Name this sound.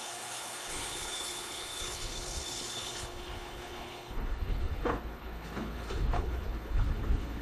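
table saw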